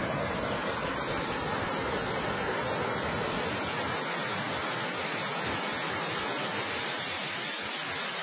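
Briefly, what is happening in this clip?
Firecrackers going off continuously, merged into a steady, dense crackle and hiss with no single bang standing out.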